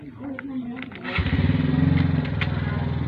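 Small electric motor and gearbox of a toy RC tractor starting suddenly about a second in and then running steadily.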